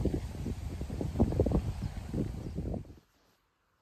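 Wind buffeting the microphone in irregular gusts, a low blustery rush with many small knocks, which cuts off abruptly about three seconds in.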